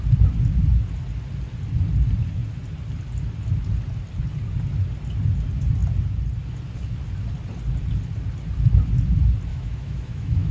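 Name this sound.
thunderstorm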